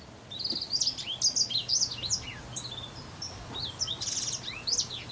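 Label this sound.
finch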